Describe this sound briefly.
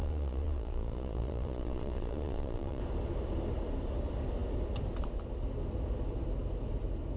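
Mitsubishi Lancer Evolution VIII's turbocharged 2.0-litre 4G63 inline-four running off boost at light load, heard from inside the cabin over steady road noise.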